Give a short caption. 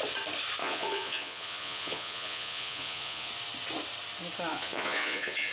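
A metal spoon stirring and scraping grated-coconut masala around a metal pot, with irregular scrapes and clicks against the pan. A steady sizzle runs underneath as the masala and boiled crab pieces dry-fry over the flame.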